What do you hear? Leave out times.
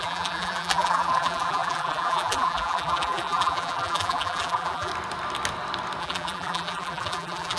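Model freight train rolling slowly past on the layout track, its cars' small wheels ticking and clicking over the rail joints.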